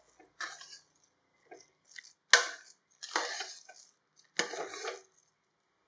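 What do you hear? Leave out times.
A steel spoon mashing cooked rice and toor dal in a pressure cooker pot: a string of short scrapes and soft mashing strokes.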